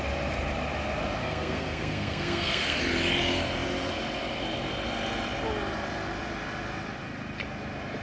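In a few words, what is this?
bus engine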